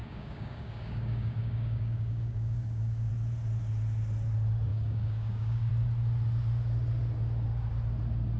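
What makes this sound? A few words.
car engine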